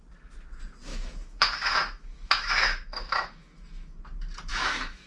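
Short scratching strokes of a small hard object on the surface of a concrete atlas stone, scratching a weight mark into it: four or five brief, hissy scratches a second or so apart.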